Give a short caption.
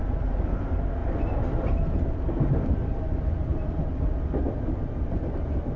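Running noise inside a JR 211 series 5000-subseries electric train: a steady rumble of wheels on rail with a few knocks over rail joints, and a motor whine that falls steadily in pitch as the train slows.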